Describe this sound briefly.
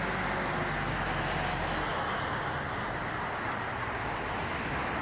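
Steady road traffic noise, vehicles running past with a low engine drone underneath.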